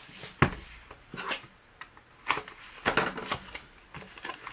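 Cardboard hockey card hobby box being handled and its lid flipped open: a few faint taps and knocks of cardboard against the desk, the sharpest about half a second in and a small cluster near the end.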